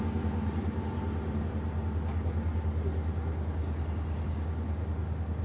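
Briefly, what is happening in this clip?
Steady low drone of the jack-up rig's machinery: an engine-like hum with a fast, even throb.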